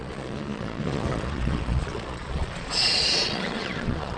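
Water sloshing and washing against the jetty rocks, with wind on the microphone and a few low thumps. About three seconds in, a brief high-pitched whirr.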